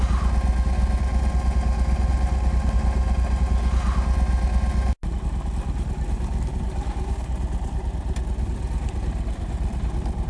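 Yamaha Super Ténéré's parallel-twin engine running steadily with no revving. It cuts out for an instant about five seconds in, then carries on slightly quieter, idling.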